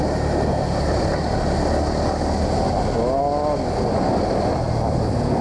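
Small motorcycle's engine running steadily at low speed over a rough dirt lane, mixed with wind rush on the helmet-mounted microphone. About three seconds in, a short rising-and-falling tone sounds over it.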